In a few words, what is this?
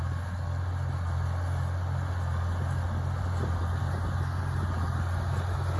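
tractor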